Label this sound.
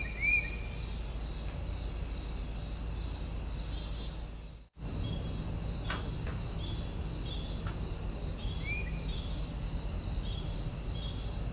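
cricket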